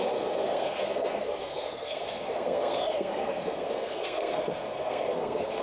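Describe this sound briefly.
Water sloshing and splashing as African bush elephants roll and wallow in a muddy waterhole.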